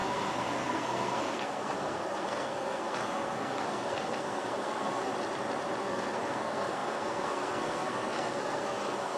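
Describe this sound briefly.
Foundation drilling rig running steadily as it bores inside a steel pile casing, with water and mud churning out around the casing.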